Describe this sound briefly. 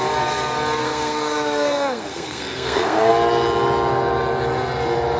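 Radio-controlled model airplanes flying overhead: a steady drone of motor and propeller with many overtones.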